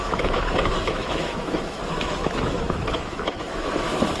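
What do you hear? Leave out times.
Talaria Sting electric dirt bike ridden up an off-road trail: wind rushing over the microphone and the tyres on dirt and stones, with scattered knocks and a faint steady whine.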